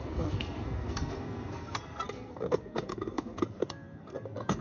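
Stainless-steel kitchenware clattering: a ladle stirring and knocking in a steel pot, then, from about two seconds in, a quick run of sharp metal clicks and taps, some ringing briefly, as the lid of a steel container is handled.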